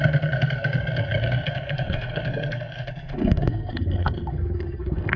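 A motorboat's outboard engine running steadily, heard underwater as an even, whining hum. About three seconds in the camera breaks the surface and the sound turns to water splashing and sloshing around the microphone.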